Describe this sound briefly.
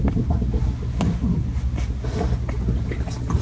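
Newborn puppies stirring on a towel: soft snuffling and shuffling with scattered small clicks and squeaks, over a low steady hum.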